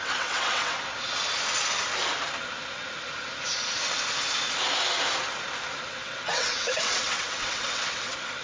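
Two people blowing up latex balloons by mouth: repeated breathy puffs of air blown into the rubber, with a couple of short, sharp squeaks a little before and at six and a half seconds in.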